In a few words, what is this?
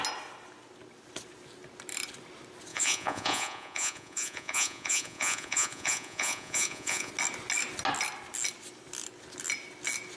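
ratchet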